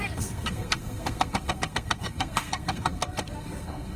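Metal spatula striking a large flat iron griddle (tawa) in quick, even clacks, about seven a second for some two seconds from about a second in, as it chops and mixes a chickpea daal. Beneath it is a steady low rumble of traffic.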